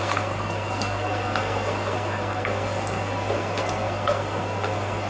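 Scattered light taps and clicks of fingers and diced peach pieces against a wooden cutting board as the cubes are gathered up by hand, over a steady low hum.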